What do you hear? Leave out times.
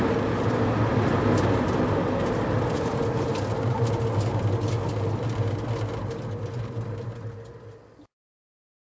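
Rimac Nevera R's electric motors under full-throttle acceleration, heard from inside the cabin.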